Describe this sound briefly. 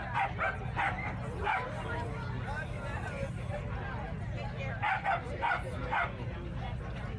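Scottish Terrier barking in four bouts of several short barks each.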